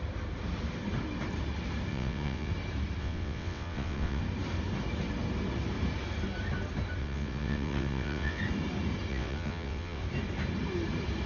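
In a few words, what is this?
passenger train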